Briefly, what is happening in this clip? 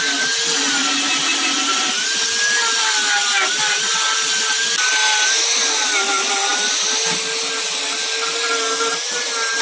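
A power tool running steadily against wood, its pitch wavering slightly under load.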